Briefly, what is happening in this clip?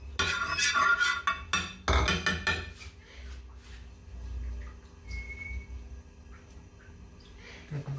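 Kitchen clatter.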